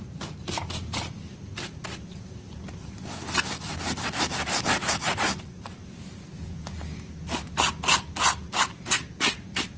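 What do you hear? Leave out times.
Stiff-bristled scrub brush scrubbing a wet, soapy rug in quick back-and-forth strokes, a steady rhythmic rasping.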